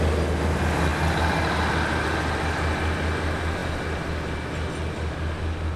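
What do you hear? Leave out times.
Three-car THN/NKF diesel railcar train pulling away from the platform, a low diesel drone and running rumble that fade steadily as it draws off down the line.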